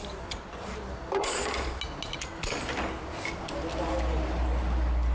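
Metal clinks and knocks of a wrench and hand tools on the camshaft gear bolts of a Hyundai D6CB diesel engine, with a sharp knock about one and a half seconds in and a run of quick clicks just after. A low rumble builds in the background about four seconds in.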